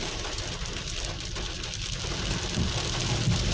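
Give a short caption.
Rain pattering on a car's windshield and body, heard from inside the car, over a steady low rumble of the moving car. A few dull thumps stand out.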